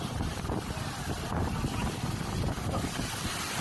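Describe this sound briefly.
Irregular footsteps knocking on wooden deck boards.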